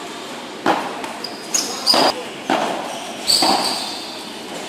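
Padel ball struck back and forth with solid padel paddles: a string of sharp, irregular pocks, sometimes two in quick succession, each echoing in the covered court.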